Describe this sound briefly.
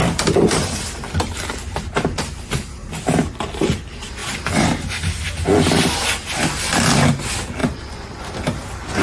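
Handling noises of vinyl headliner fabric being pulled and pressed against the car's roof.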